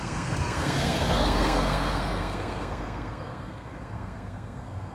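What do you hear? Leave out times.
A car passing on the road.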